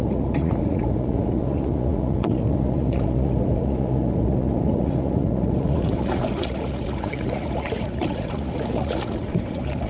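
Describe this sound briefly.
Water sloshing and gurgling against a kayak hull.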